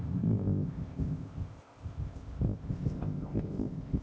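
Wind blowing across the microphone, a low noise that rises and falls in gusts.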